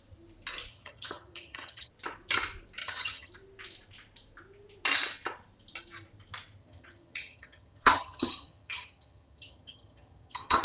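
Steel spatula stirring and fluffing soaked flattened rice (poha) in a stainless-steel bowl: irregular scrapes and clinks of metal on metal, with the loudest strokes about five, eight and ten seconds in.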